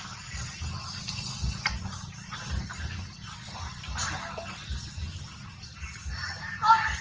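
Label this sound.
voices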